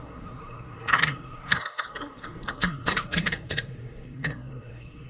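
Typing on a computer keyboard: faint key clicks in short, irregular runs as a word is typed in.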